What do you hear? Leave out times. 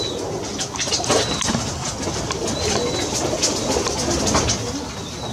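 Domestic pigeons cooing.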